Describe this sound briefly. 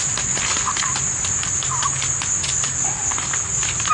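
Hens pecking at pieces of yellow jacket nest comb on asphalt.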